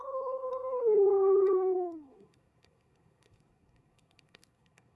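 A single wolf howl: one long call held at a steady pitch, dropping lower about a second in and trailing away at about two seconds. Faint scattered clicks follow.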